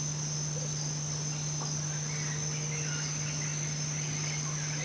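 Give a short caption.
Tropical forest ambience: a steady high insect chorus over a low steady hum.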